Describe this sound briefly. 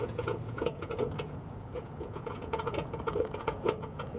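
Rapid irregular clicking and rattling of wires and metal terminals being handled inside an air conditioner's electrical compartment, as capacitor leads are worked on by hand.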